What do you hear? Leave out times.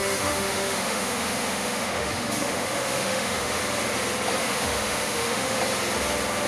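Pressure washer running with a steady mechanical drone, together with the hiss of its water jet spraying a motorcycle's rear wheel and bodywork.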